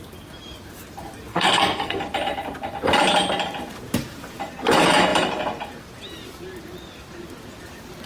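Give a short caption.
Metal clutch parts clanking as they are set on a flywheel.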